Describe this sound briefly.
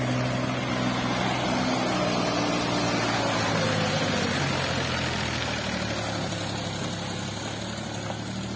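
Mahindra 275 DI Eco tractor's three-cylinder diesel engine working hard under load, pulling a trailer full of bricks through mud, its pitch rising and sagging as it strains.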